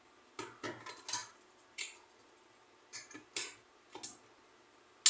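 Screwdriver tightening screws inside an electric rice cooker's base: scattered short metallic clicks and scrapes, the loudest just before the end.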